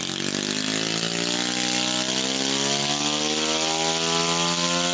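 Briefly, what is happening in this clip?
Scroll Technologies scroll compressor running open with its top shell cut off, first with a fast mechanical rattle.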